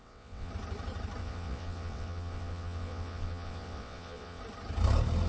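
An engine running steadily at a low pitch, getting briefly louder about four and a half seconds in.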